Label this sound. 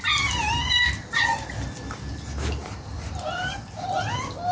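dog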